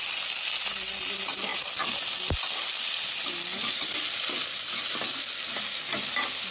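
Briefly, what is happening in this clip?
Chicken pieces sizzling as they sauté with onion and garlic in a pot, the stage where the chicken is browned before water goes in. A spoon stirs the pot, with scattered short clicks of the spoon against the pot over the steady sizzle.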